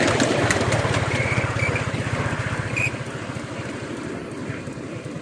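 Ride-on miniature garden-railway locomotive running along the track, with a rapid, even low beat that slowly fades, and a few brief high squeaks about a second and a half and three seconds in.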